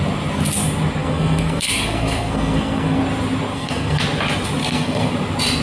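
Kitchen knife scraping the skin off a carrot: a few separate scrapes, then quicker repeated strokes near the end, over a steady low hum.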